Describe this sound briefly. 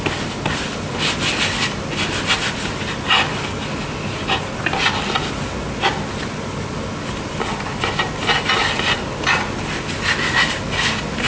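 Floured hands rolling dough into ropes on a wooden cutting board.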